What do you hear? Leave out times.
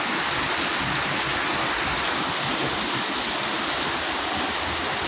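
Steady rain falling on a waterlogged street, an even hiss that does not let up.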